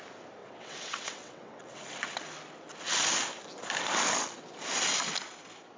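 Slalom skis scraping and carving on firm snow, with three loud hissing turns in quick succession in the middle. Sharp clacks of slalom gate poles being knocked aside come every second or so.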